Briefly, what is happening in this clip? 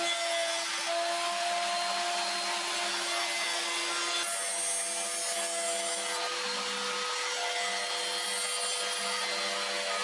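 Router on a router table running with dust extraction, its steady pitch shifting a little as wood is fed past the bit.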